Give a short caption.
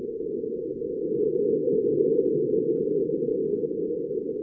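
Wind on Mars as recorded by the InSight lander.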